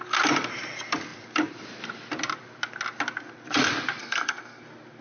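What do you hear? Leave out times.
Irregular clicks, taps and clatters of hands and tools working on a SawStop table saw's blade and brake-cartridge area.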